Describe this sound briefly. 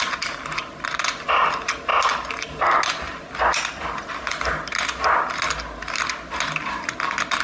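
Clockwork toy car motor in a clear plastic housing clicking and ratcheting as it is worked by hand, in a dense, irregular run of sharp clicks, some louder than others. Its gearing has been roughened by sand that got inside.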